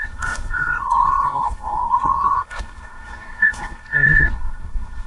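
A man whistling a slow, wandering tune: phrases that dip in pitch in the middle and climb back up, ending about four and a half seconds in. Scattered footsteps crunch on gravel underneath.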